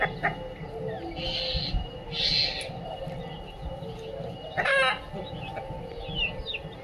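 Free-ranging desi chickens calling: a few short clucks at the start, a loud short harsh squawk about four and a half seconds in, and a few small high chirps from chicks near the end.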